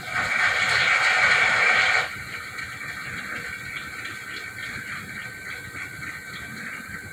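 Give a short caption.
Audience applause played back through a television's speakers.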